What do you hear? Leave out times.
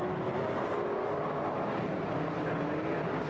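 Several BriSCA F1 stock cars' V8 engines running hard in a race, a dense steady din with engine notes rising and falling as the cars lap.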